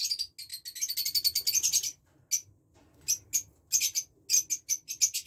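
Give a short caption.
Caged lovebirds chattering.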